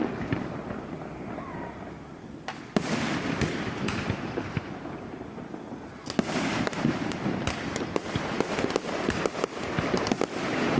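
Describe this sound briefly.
Fireworks display: aerial shells bursting with dense crackling and popping.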